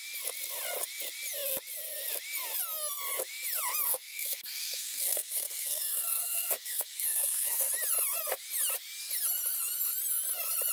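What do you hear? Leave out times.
High-speed electric rotary tool with a small cutoff wheel cutting out the centre of an old suspension bushing. Its high whine sags in pitch as the wheel bites under load and recovers between cuts, over constant scraping chatter.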